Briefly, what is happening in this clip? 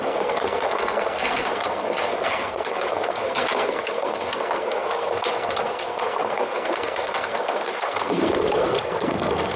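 Wood fire crackling, with a steady bed of crackle and scattered sharp pops.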